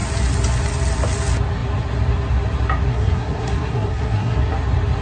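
Tomato and egg stir-fry sizzling gently in a frying pan as it is stirred with chopsticks, with a few light taps, over a steady low hum.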